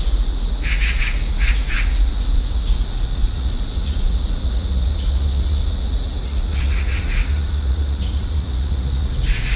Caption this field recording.
in the Park, Birds sound, Cicada cry, traffic sound, The plane flew through